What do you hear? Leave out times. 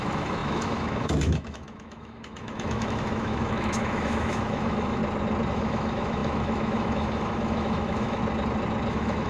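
Scania bus diesel engine running steadily, heard from inside the bus, with a constant low drone.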